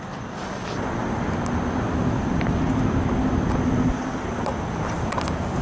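A motor vehicle running, heard as a steady rumble with a faint hum that stops about three and a half seconds in; two sharp clicks come near the end.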